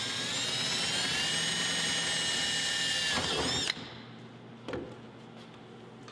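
Hand-held power drill spinning up with a rising whine and running steadily for about four seconds while drilling a hole through a metal flaperon counterweight and leading edge, then slowing and stopping. A light click follows about a second later.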